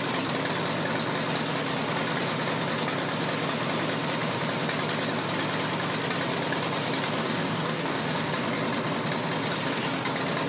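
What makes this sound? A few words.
motorcycle engine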